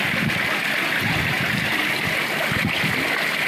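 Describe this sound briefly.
Steady, even hiss of outdoor background noise, with a few faint low bumps.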